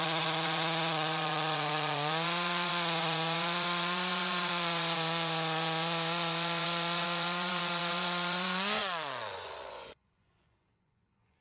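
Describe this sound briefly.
Echo 2511T top-handle chainsaw's small two-stroke engine held at full throttle through a log with a full-chisel chain, its pitch sagging briefly several times under load.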